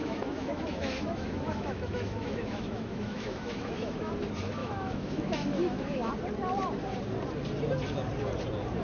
Piața Sfatului, Brașov, Romania - 2016 Christmas in Brasov - Christmas Fair 1
A recording of a Christmas fair in the man square of the city, back in a time where many people could get crowded together...and when coughs didn't freak anyone out :) Recorded with Superlux S502 Stereo ORTF mic and a Zoom F8 recorder.
România